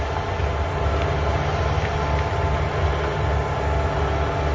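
Small garden tiller's engine running steadily while it works the soil.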